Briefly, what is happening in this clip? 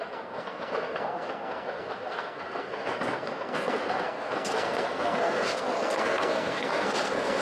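A Kintetsu electric train running through the station's pointwork, its wheels clacking steadily over the rail joints and turnouts.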